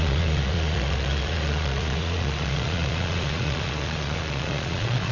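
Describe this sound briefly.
A steady low mechanical hum under an even hiss, unchanging throughout, with a few faint clicks.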